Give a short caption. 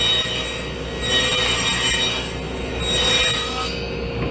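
Table saw running steadily while several melamine-faced particleboard drawer sides are pushed through it, cutting dados; each pass is a short, high-pitched whine over the motor's hum.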